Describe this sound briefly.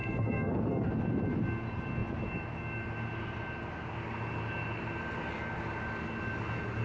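Nippon Sharyo diesel multiple unit idling at the platform: a steady low engine hum.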